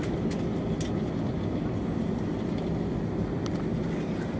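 Steady low rumble heard inside the cabin of an Airbus A321 on its landing rollout after touchdown, ground spoilers up. A few light rattling clicks come in the first second and once more near the end.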